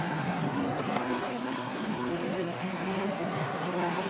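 A field of small four-cylinder compact race cars running laps on a paved oval, several engines heard together at different pitches in a steady, unbroken blend.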